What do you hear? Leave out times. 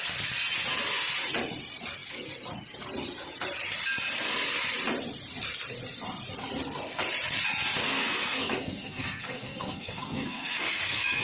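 Pneumatic plastic-parts assembly machine running.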